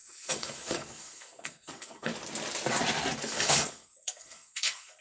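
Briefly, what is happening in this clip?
Sealed plastic bags of Lego pieces crinkling and rustling as they are handled, with scattered sharp clicks.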